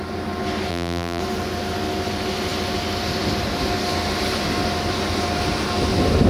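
Diesel multiple unit standing at the platform with its engine running: a steady hum and a steady whine over a hiss, fading up at the start. Wind buffets the microphone near the end.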